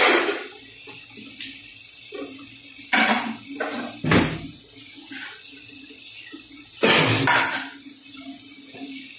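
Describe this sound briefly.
Metal pots, dishes and utensils clattering and clinking in a kitchen sink as they are handled and washed. There are about five separate bursts of clatter over a steady hiss of running water.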